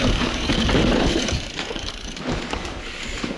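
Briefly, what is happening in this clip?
Mountain bike riding down a dirt trail: tyres on dirt.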